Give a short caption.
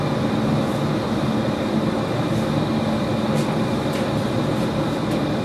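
Steady mechanical hum with several held tones, unchanging throughout, with a few faint clicks.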